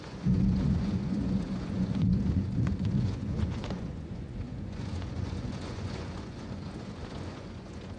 Sound effects > Natural elements and explosions
This is an interior recording made by a window of a rainstorm with occasional thunder.